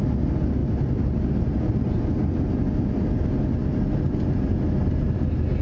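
Cabin noise of a Boeing 787-9 on its take-off roll: its GEnx turbofans at take-off thrust and the undercarriage rolling along the runway make a steady, loud, deep rumble, with a faint steady tone above it.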